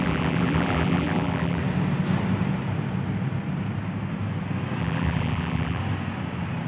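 Steady low rumble of road traffic passing by.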